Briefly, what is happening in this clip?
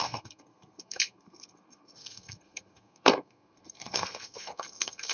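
Trading-card box and its packs being handled and opened: irregular rustling and crinkling of wrappers and cardboard, with a couple of sharp clicks.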